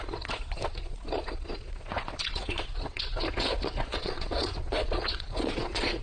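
Close-miked mouth sounds of a person biting and chewing a green chili pepper: many short, crisp crunches in quick, irregular succession.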